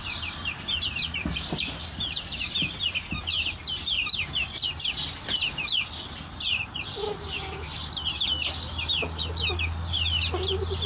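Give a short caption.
A brood of baby chicks peeping without pause.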